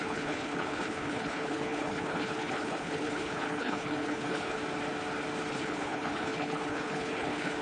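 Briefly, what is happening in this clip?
Engine-driven threshing machine running steadily as Job's tears stalks are fed into it, a continuous hum with a steady tone.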